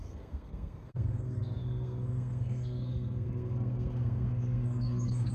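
Steady low mechanical hum of a cable car ropeway running overhead, starting suddenly about half a second in and cutting off just before the end, with small birds chirping high above it.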